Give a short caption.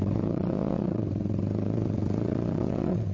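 Yamaha YZF-R15 single-cylinder engine running through aftermarket exhausts in two clips. The first idles loudly with a few short throttle blips.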